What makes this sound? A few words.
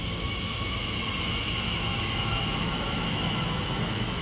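train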